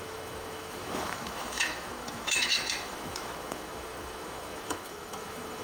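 A few light clinks and taps of a metal tea strainer and teaspoon against a china teacup and saucer, the clearest a short ringing clink about two and a half seconds in.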